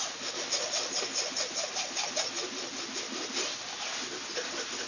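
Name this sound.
toothbrush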